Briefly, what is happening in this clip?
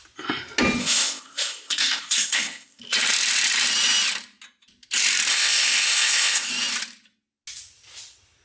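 Metal tool clicks and knocks.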